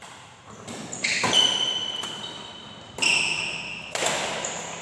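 Badminton rackets striking the shuttlecock during a doubles rally: a series of sharp pinging hits about once a second, each ringing on with echo in the large hall.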